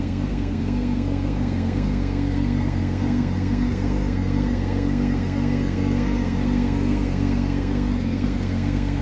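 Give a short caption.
Honda CBR1000RR-R SP's inline-four engine is started: a brief crank.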